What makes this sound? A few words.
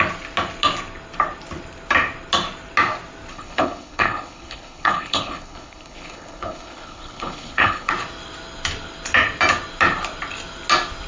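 stirring spoon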